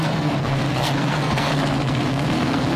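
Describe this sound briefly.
A pack of banger racing cars' engines running together as they drive past, with a few engines rising and falling in pitch as they rev.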